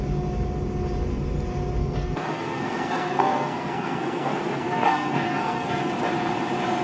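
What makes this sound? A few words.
road roller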